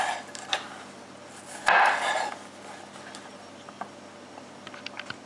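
Chef's knife knocking on a wooden cutting board while slicing zucchini into sticks: one sharp knock about one and a half seconds in, and a few light clicks near the end.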